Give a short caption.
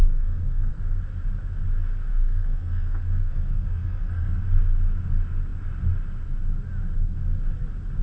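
Car driving at low speed, heard from inside the car as a steady low rumble of engine and road.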